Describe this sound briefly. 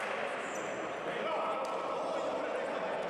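Futsal being played in a large sports hall: the ball being kicked and bouncing on the court, with players' shouts and calls echoing around the hall.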